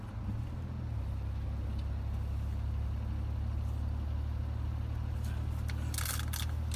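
Steady low rumble of a car's engine and road noise heard from inside the cabin at highway speed, growing louder about half a second in. A brief rustle of a few short noisy bursts about five and a half seconds in.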